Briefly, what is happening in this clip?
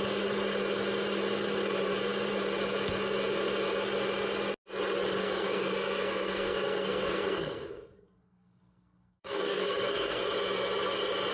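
Personal bullet-style blender blending blueberries and banana into a milkshake: a few light knocks of the cup and blade being handled.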